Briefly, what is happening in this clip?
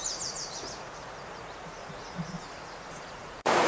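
Shallow, fast river rushing over rocks: a steady wash of water.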